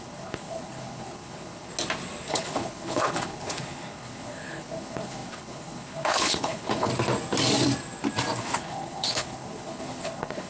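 Hard plastic robot-vacuum parts being handled on a wooden workbench: a few scattered clicks, then a cluster of clattering and scraping a little past halfway, the loudest part, and a couple more clicks near the end.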